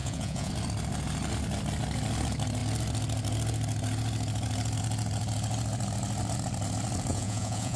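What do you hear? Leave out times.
Car engines running, idling with some revving, as a steady low rumble.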